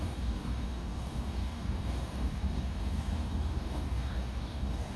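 1912 Polson #2 steam locomotive standing at idle: a steady low rumble with steam hissing.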